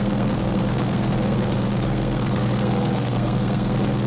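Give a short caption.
Ford Falcon engine running, heard close at the tailpipe and very loud.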